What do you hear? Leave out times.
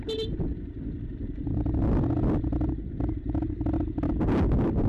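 Honda NC700 motorcycle's parallel-twin engine running steadily on a rough gravel track, with frequent short knocks and rattles from the bumpy surface.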